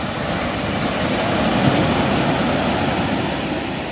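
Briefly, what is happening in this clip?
Sea waves washing onto a beach.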